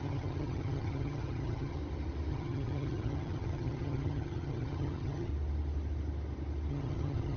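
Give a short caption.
Stationary diesel passenger train idling at the platform: a steady low engine hum that rises and falls slightly in loudness.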